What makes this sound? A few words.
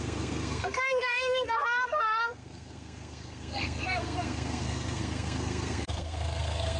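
truck engine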